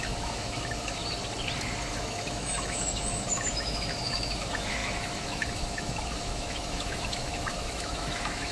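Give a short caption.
Water pouring and trickling steadily into a garden pond.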